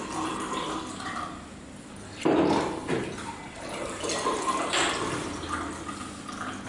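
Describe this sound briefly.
Wine poured from a bottle into stemmed wine glasses to mix Riesling spritzers, with glass clinking.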